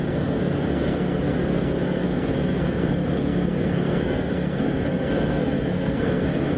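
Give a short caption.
Skyranger Classic microlight's engine and propeller running at a steady setting in flight, heard from inside the cockpit as an even drone.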